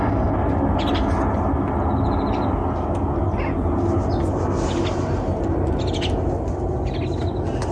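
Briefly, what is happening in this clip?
Wild birds calling outside in many short, scattered chirps and calls, over a steady low rumble that slowly fades.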